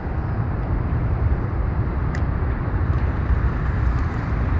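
Steady outdoor background noise, a low rumble and hiss with no distinct events, and a single short sharp click about two and a half seconds in.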